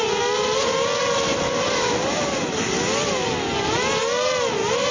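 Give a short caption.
4S FPV racing quadcopter's brushless motors and propellers whining up close, their pitch rising and falling constantly with the throttle.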